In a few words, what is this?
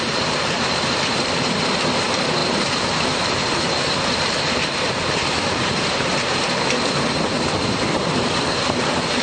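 cane harvester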